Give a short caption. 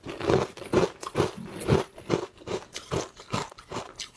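Carbonated ice cubes being bitten and crunched in rapid chews.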